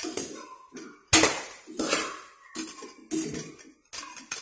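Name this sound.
spatula and pot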